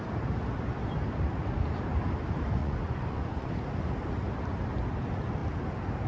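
Wind buffeting the microphone as a low, fluttering rumble over a steady outdoor rush.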